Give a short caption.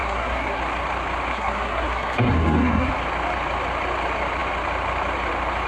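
A vehicle engine idling steadily under a constant hiss.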